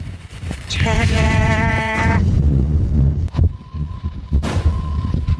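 Strong wind buffeting the microphone, a low rumble throughout, with a drawn-out wavering hummed voice about a second in that lasts just over a second. A single sharp click comes a little past halfway.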